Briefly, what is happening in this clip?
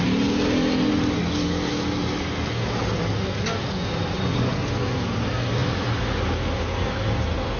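Road traffic running close by: vehicle engines humming.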